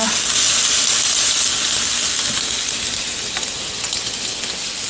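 Thin breakfast sausage patties frying in their own fat in a preheated electric skillet, with no oil: a steady sizzling hiss with scattered small pops and crackles.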